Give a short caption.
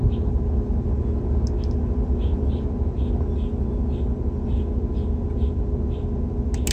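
Steady electrical hum with scattered faint crackling ticks while a wire splice is soldered with a pistol-grip soldering gun, and a few sharper clicks.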